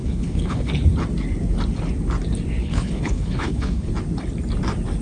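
A child chewing a mouthful of food: faint, irregular small wet clicks and smacks of the mouth.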